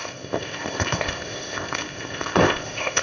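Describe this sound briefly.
Cutlery clinking against ceramic plates.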